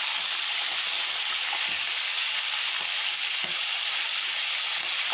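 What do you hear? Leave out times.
Raw chicken pieces going into very hot oil in a wok.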